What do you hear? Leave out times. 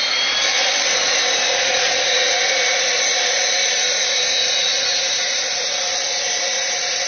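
Abrasive cut-off saw cutting through a rusty 3-inch steel pipe.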